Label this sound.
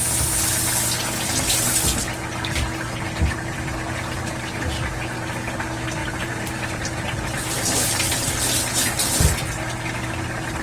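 water tap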